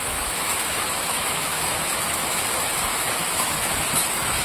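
Heavy rain falling steadily on a wet paved street, an even hiss.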